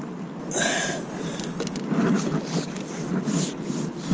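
Short rubbing and scraping strokes, a few a second, as a landing-net handle is drawn in hand over hand, with a louder scrape about a second in.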